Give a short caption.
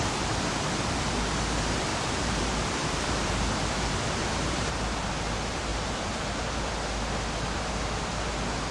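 Steady rush of running water.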